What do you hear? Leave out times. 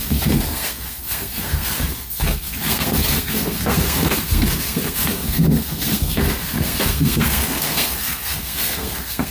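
Soft, irregular rubbing and low bumps from a dog being handled on a grooming table, with no clipper running.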